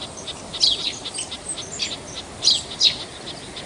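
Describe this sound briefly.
Small songbirds chirping.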